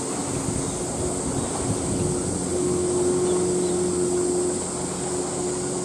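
Steady high-pitched insect drone with a faint low hum underneath that fades in and out.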